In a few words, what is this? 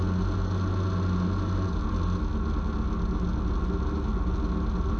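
electric motor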